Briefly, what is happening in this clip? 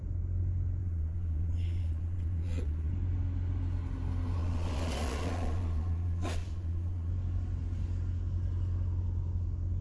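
Car cabin drone while driving: a steady low engine and road rumble heard from inside the car.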